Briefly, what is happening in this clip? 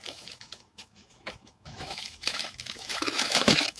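Close-up eating sounds of fried chicken: small wet mouth clicks and chewing.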